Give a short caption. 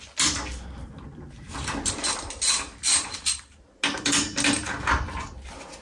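Hand ratchet clicking in repeated short runs as the nuts and bolts on a boiler heat exchanger's cover panel are backed off, with metal clinks of the socket and loose fasteners between runs.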